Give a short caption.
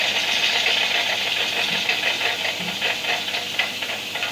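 Sound decoder's diesel-engine sound for an SBB Bm 6/6 locomotive, played through the model's small speaker, dying away as the engine is shut down: a hissing clatter that fades steadily, its ticks thinning out and stopping.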